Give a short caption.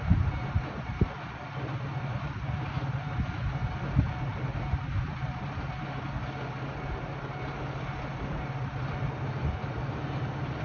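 Diesel railcar's engine idling steadily at a standstill, a continuous low hum.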